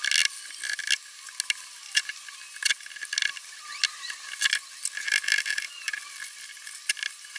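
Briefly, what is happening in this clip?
Paintbrush stroking and dabbing wood stain onto a wooden birdhouse: a run of short, irregular bristly scrapes and clicks, thin and high with no low end.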